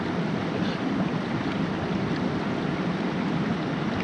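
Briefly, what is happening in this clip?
Mountain stream water rushing steadily, an even hiss of flowing water all around.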